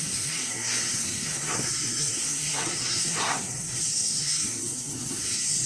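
A six-axis CNC deburring machine at work, its spindle running a deburring tool around a bore in an aluminium casting: a steady hiss over a low hum, with a few short louder noises about one and a half, two and a half and three and a half seconds in.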